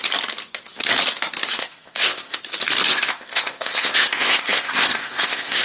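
Paper wrapping being crumpled and rustled as hands pull it out of a cardboard box, in several bouts of crinkling with brief pauses between them.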